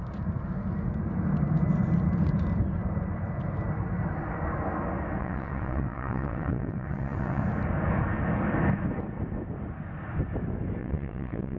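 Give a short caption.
Boeing 767's twin jet engines on landing approach: a steady jet roar with a faint high whine that slowly drifts in pitch as the airliner passes.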